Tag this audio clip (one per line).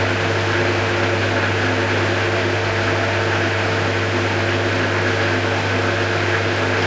cycle
machine
rinse
soap
wash
washing
washing-machine
water